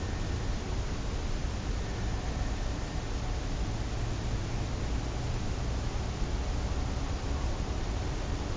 Sollefteå, Sverige - Birds at dawn
On the World Listening Day of 2012 - 18th july 2012. From a soundwalk in Sollefteå, Sweden. Birds at dawn in Sollefteå. WLD
19 July, 03:41